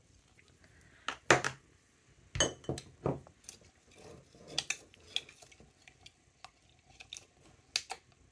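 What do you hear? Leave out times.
Scattered clinks, taps and knocks of a glass jar and small bottles handled on a desk, with soft rustling as fabric scraps are pressed into the jar of coffee dye.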